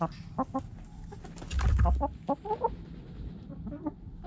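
Backyard hens clucking in short calls, with light clicks of scratching and pecking in dirt. About two seconds in, a loud low rumble as a hen brushes against the camera.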